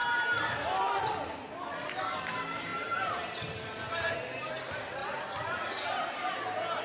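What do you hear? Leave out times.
A basketball bouncing repeatedly on a hardwood gym floor during play, with players' and spectators' voices calling out and echoing in the hall.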